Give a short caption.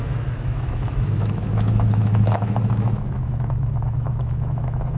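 Toyota Tundra pickup driving on a gravel road.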